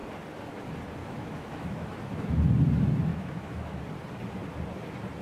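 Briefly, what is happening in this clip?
Steady rain falling.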